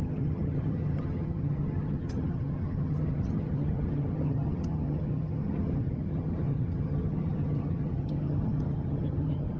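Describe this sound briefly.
Steady low drone of a jet airliner's engines and airflow, heard from inside the passenger cabin.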